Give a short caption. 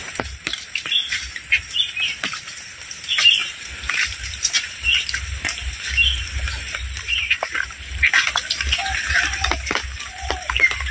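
Birds chirping and calling.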